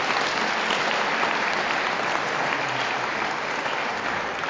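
Audience applauding with steady clapping that begins to die away near the end.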